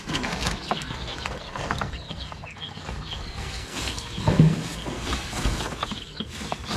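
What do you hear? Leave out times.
Pine wood shavings pouring and rustling into a wooden brooder box, over a crowd of baby chicks and ducklings peeping constantly.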